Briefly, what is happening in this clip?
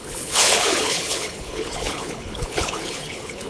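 River water splashing as a man wades and drops down into it up to his chest.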